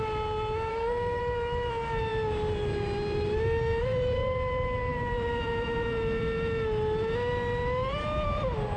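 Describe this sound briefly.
Leopard 4082 2000kv brushless motor driving a Dominator RC boat hull, a whine over a rushing noise, its pitch rising and falling with the throttle.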